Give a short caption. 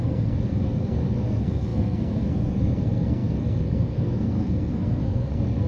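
Steady low rumble of a Trenitalia regional passenger train running along the line, heard from inside the carriage.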